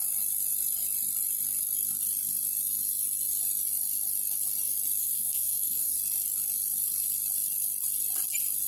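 Steady electrical hum with a high-pitched whine from running workshop equipment, with a few faint ticks in the second half as multimeter probes touch the hard drive's circuit board.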